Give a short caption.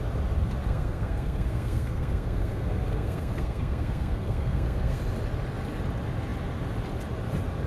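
Steady low rumble inside a car driving on a snow-covered road, the engine, tyres and wind on the body blending into one even noise.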